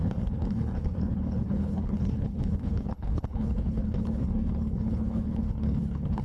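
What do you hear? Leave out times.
Motorcycle engine running steadily on a dirt road, its pitch shifting a little with the throttle, with frequent short knocks and rattles over the top.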